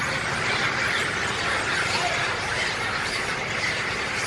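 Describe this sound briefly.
Long-tailed macaques squealing together.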